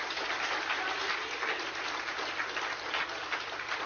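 Audience applauding: a dense clatter of many hands clapping that eases a little near the end.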